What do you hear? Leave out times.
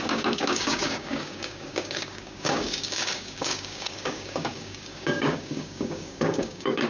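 A silicone spatula scrapes and taps against a non-stick granite-coated pot while a gözleme is worked in it, and a glass lid clinks as it is lifted and set back on. The noises are irregular.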